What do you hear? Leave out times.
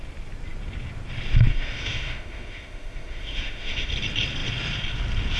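Snow hissing and scraping under a downhill slide through snow, with wind rumble on the camera microphone.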